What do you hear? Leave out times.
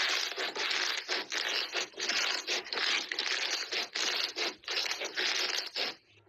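Lumpy green textured slime being pressed and kneaded by hand, giving a dense, continuous crackling and crunching.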